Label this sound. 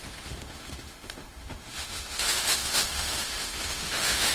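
leaves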